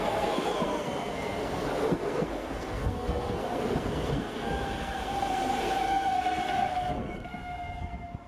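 Slovenian Railways class 312 Siemens Desiro electric multiple unit passing close at speed: a steady electric whine from its traction equipment, sinking slightly in pitch, over the rumble of its wheels on the rails, with a couple of sharp knocks near the middle. The sound falls away near the end as the train moves off.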